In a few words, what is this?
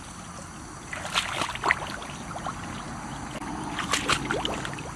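dog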